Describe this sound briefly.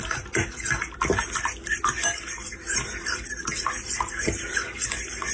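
Metal fork beating raw eggs in a bowl, the tines clicking against the sides of the dish.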